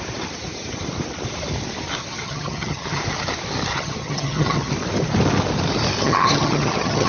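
Wind buffeting the microphone and skis sliding over groomed snow during a downhill run, the rushing noise growing louder toward the end, with one short sharp sound near the end.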